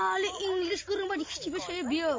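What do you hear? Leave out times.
Boys' high-pitched voices talking in short bursts.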